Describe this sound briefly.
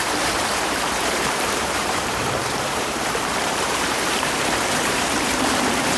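Steady rushing splash of flood water pushed aside by the front wheel of a Renault Kangoo Z.E. electric van wading through knee-deep water.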